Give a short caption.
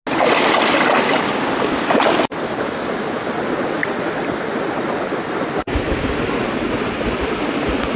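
Shallow river water running steadily.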